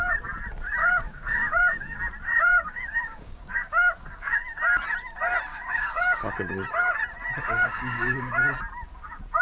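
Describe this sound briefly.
Snow goose calls.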